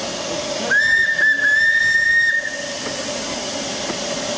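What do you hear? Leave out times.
Broad gauge Firefly replica steam locomotive.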